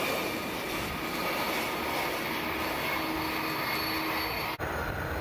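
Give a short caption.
Jet engines of a Boeing 747-200F freighter: a whine that falls in pitch as it passes on approach.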